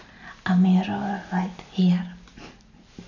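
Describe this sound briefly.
A woman speaking softly in a whispery voice, in short phrases.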